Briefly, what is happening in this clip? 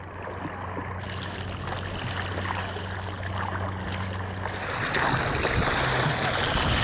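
Ocean surf and rushing water heard on a helmet-mounted GoPro in the water, with wind buffeting the microphone.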